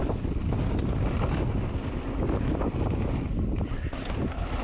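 Wind buffeting the microphone of a camera on a mountain bike at speed down a dirt flow trail, with a steady rumble and frequent knocks and rattles as the bike rolls over the trail.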